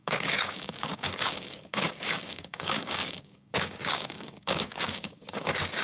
Footsteps Walking On Gravel Stones Slow Pace
Loose, Snow, Outdoors, Concrete, Gravel, Sneakers, Path, Trainers, slow-speed, Sand, Running, Clothing, Rock, Footsteps, Road, Stone, Pavement, Man, Asphalt, Beach, Shoes, Boots, slow-pace, Trousers, Fast, Stones